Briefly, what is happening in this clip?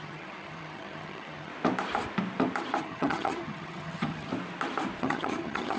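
Small stepper motor jogged from a CNC controller's keypad, ticking in short bursts of clicks as it steps.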